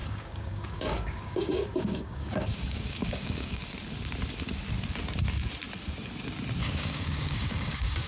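Steaks frying in a hot pan, sizzling. A few clicks and knocks in the first three seconds, then the sizzle grows louder and holds steady.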